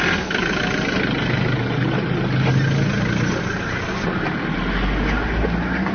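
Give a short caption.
An ambulance van's engine idling steadily.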